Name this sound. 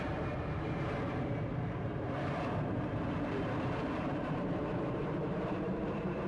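jet aircraft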